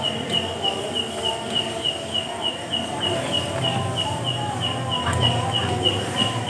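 Cricket chirping steadily, one short high note about four times a second, over a faint low hum.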